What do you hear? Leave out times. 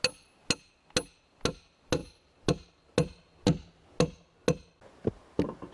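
A hand auger bores into a pine log wall with irregular knocks and creaks.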